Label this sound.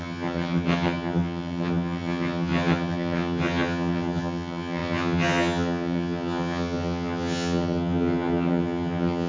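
train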